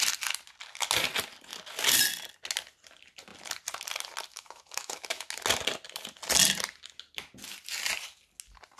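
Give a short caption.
Thin plastic zip-lock bags crinkling and rustling as they are handled, opened and squeezed empty, with scattered sharp clicks and gaps between handlings.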